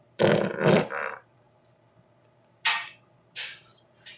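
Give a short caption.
A woman farting.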